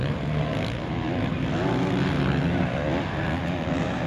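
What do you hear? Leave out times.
Several motocross bikes racing on a dirt track, their engines revving up and down through the corners and climbs.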